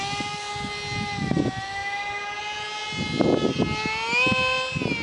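High whine of an ultra micro RC jet's small electric motor and propeller in flight. Its pitch rises about half a second in, holds steady, climbs again near the end and then drops back as the throttle changes, over irregular low rumbling.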